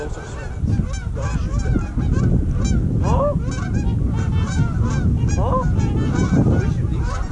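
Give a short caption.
A flock of Canada geese honking and clucking, many calls overlapping, over a steady low rumble.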